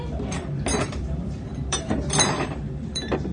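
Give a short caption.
Metal tongs and utensils clinking and scraping against stainless steel bowls and dishes: a string of sharp clinks.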